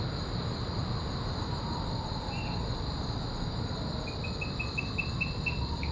福州山公園, Da'an District 台北市 - Park night
In the park, Sound of insects, Traffic noise
Zoom H2n MS+XY